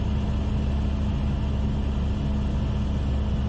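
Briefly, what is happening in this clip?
Cabin sound of an Airbus AS350 helicopter in steady cruise flight: a loud, unchanging deep drone from the rotor and engine, with a steady hum above it.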